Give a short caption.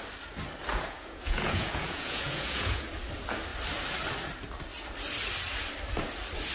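A T-bar applicator pad swishing over a hardwood floor as it spreads a coat of polyurethane, in repeated soft strokes.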